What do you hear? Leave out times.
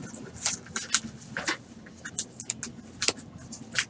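Trading cards handled by hand and flipped through a stack: an irregular run of light clicks and slides of card against card, with a couple of louder knocks in the later part.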